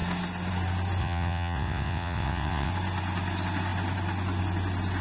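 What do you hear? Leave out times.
Bulldozer's diesel engine running hard as it pushes dirt, its deep note dipping and climbing back several times.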